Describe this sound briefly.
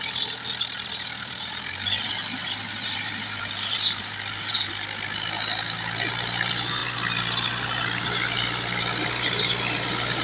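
Diesel tractor engine running steadily under load as it pulls a rotary tiller through soil.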